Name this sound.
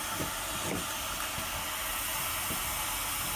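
heat gun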